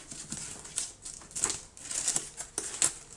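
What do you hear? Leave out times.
Crumpled brown paper strips crinkling and rustling as they are handled and pressed onto a cardboard box, with irregular light clicks and taps.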